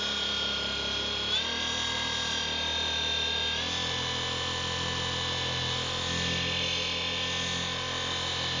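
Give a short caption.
Orbital polisher with a 15 mm orbit running steadily, working a compound-loaded microfibre pad over car window glass to abrade off contamination and staining.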